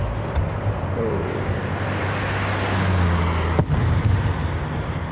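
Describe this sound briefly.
Road traffic noise: a steady engine and tyre hum.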